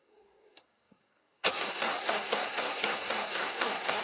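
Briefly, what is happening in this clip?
Peugeot 205's 1.4-litre TU3 single-point-injection petrol engine being cranked over by its starter for a cold start at about −10 °C on jumper leads.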